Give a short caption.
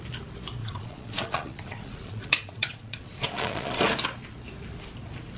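Close-miked chewing and biting of fried fast-food snacks, with irregular mouth clicks over a steady low hum.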